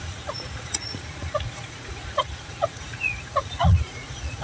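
Grey francolin giving faint, short downward-sliding call notes, about two a second, scattered and irregular. A low thump comes near the end.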